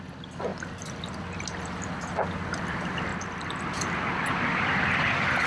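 Water splashing and trickling around an inflatable kayak, swelling over the last few seconds, with a sharp knock about two seconds in.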